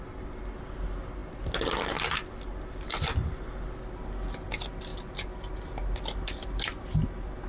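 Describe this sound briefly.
A deck of oracle cards shuffled by hand.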